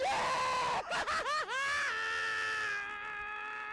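A man yelling in excitement over a big smallmouth bass he has just landed: a shout, a quick string of short rising yells, then one long held scream that breaks off at the end.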